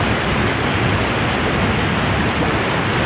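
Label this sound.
stream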